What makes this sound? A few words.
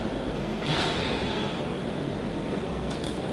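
door lock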